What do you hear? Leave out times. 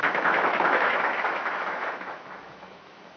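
Crowd applauding.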